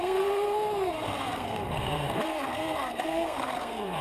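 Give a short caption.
Nitro two-stroke glow engine (Force .21) of a 1/8-scale Ansmann Virus 3.0 buggy, heard from a camera mounted on the car. It revs up and down continuously as the car is driven, and falls briefly to idle pitch several times.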